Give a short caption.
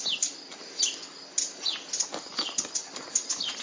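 Small birds chirping busily.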